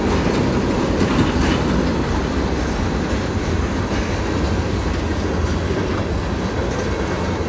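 Freight train of covered hopper cars rolling past on steel rails: a steady rumble of wheels on track with faint scattered clicks.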